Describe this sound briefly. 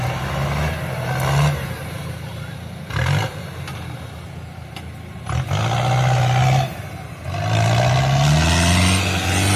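Modified off-road 4x4's engine revving hard under load, in repeated surges whose pitch rises and falls.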